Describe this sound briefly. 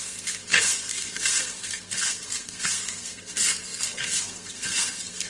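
Hand tossing and rubbing chopped fresh fenugreek leaves with salt in a bowl: repeated soft rustling, crunching strokes.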